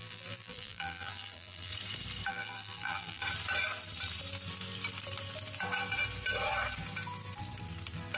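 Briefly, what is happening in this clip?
Frying pan sizzling steadily while a spoon scrapes and clicks against the pan and the oven dish, lifting out orange pieces.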